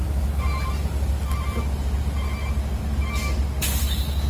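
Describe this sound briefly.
Cat E120B hydraulic excavator's diesel engine running steadily while loading a dump truck.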